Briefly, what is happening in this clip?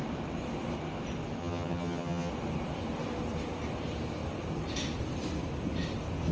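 Berlin U-Bahn F79 train heard from inside the passenger car while running: a steady rumble of wheels and running gear.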